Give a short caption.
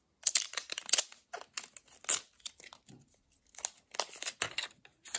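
Plastic packaging crinkling and crackling in irregular bursts as a replacement phone battery is unwrapped and handled.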